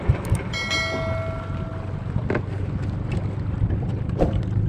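Motorized outrigger boat's engine running steadily under way, with wind on the microphone. A short bell-like chime sounds about half a second in and fades out.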